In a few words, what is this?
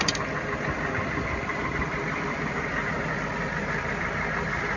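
truck engine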